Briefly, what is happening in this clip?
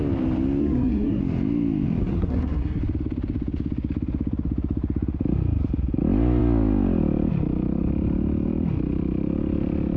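Motocross dirt bike engine revving hard and backing off again and again as it accelerates, shifts and rolls off the throttle, rising and falling in pitch throughout.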